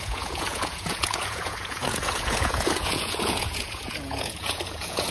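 Water splashing and trickling, with small irregular clicks and knocks.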